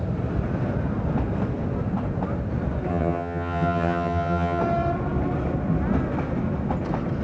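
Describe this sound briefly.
Passenger coaches of a diesel-hauled train rolling past at close range: a steady rumble of wheels on rails.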